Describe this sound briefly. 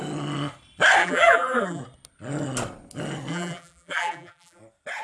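A dog barking in a series of short pitched calls.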